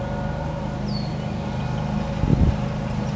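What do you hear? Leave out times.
Yellow warbler and other songbirds calling.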